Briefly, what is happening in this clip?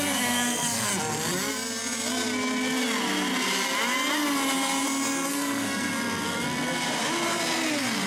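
Several radio-controlled racing boats' engines running at high revs together.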